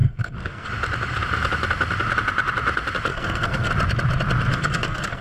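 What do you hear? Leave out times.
Wind rushing and buffeting over a skydiver's helmet-camera microphone in freefall, a loud steady rush with a deep rumble.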